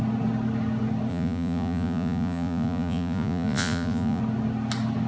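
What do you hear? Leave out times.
Dry-erase marker drawing on a whiteboard.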